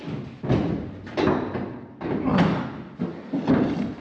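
Several dull thumps and knocks, about four over a few seconds, from things being handled and bumped while working under a car's dash.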